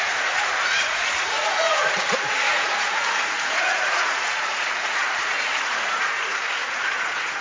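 Church congregation applauding, a steady clapping with scattered voices calling out over it, easing slightly near the end.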